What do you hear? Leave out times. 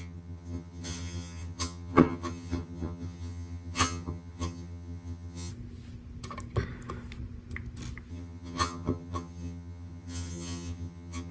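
Small round plastic LEGO tiles clicking as they are pressed onto a baseplate's studs one by one and picked out of a loose pile: irregular light clicks and taps over a faint steady hum.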